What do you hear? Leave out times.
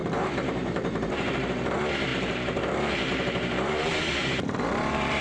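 Small two-stroke brush-cutter-type engine driving a homemade outboard's shaft: two pulls on the recoil starter.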